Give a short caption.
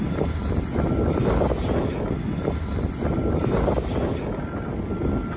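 Tractor towing a Peecon feed mixer wagon drives past: a heavy engine rumble with an uneven clatter from the wagon.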